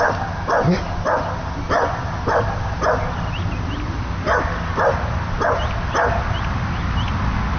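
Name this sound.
dog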